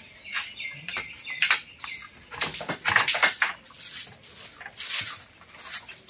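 Dry sticks rustling, crackling and clattering in a run of irregular sharp snaps as they are handled and trodden on, busiest about two and a half to three and a half seconds in.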